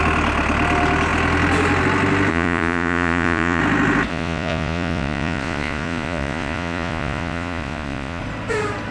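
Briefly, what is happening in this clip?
JCB Fastrac tractor's diesel engine running under load, driving a tractor-powered wood chipper.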